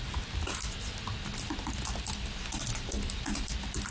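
Typing on a laptop keyboard: irregular keystrokes, with a quicker run of louder taps a little past halfway.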